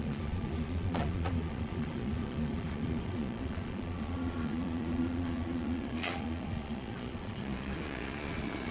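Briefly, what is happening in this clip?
Mitsubishi elevator traction machine running on a test trip after rotary encoder work.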